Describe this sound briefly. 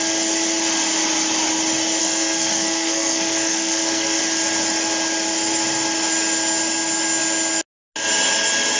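1984 Hoover Compact S3196 cylinder vacuum cleaner running steadily while its floor tool is pushed over carpet.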